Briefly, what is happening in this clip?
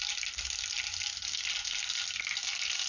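Mustard seeds popping in hot oil for a tempering.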